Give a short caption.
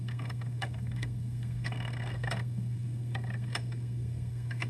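Irregular light clicks and faint scraping from a quartz ship's bell clock as its hands are advanced by hand toward the hour, about seven clicks in all. A steady low hum runs underneath.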